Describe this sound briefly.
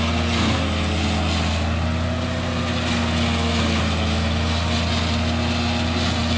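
Engine of a Lebanon silage processor running steadily under load as the machine chops standing corn and blows the silage into a wagon. Its pitch sags briefly now and then as it takes the crop.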